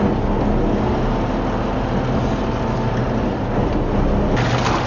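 Fishing boat's engine running steadily, heard from inside the wheelhouse as a low drone. A louder rushing hiss joins near the end.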